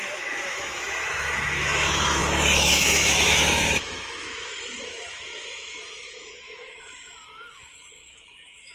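A motor vehicle passing close by, its engine hum and road noise growing louder over about three seconds, then cut off suddenly about three and a half seconds in. A faint high steady tone remains after it.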